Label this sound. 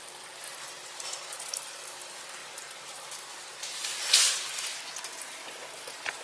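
rain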